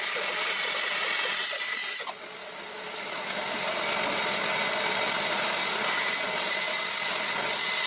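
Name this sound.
band saw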